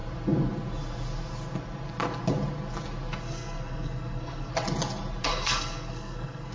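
A few short sharp clicks and knocks, in two clusters, over a steady background hum.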